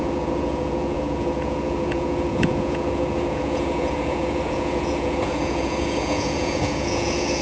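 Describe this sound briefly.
Trains passing on the track.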